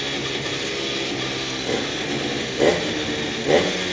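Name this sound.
moped engine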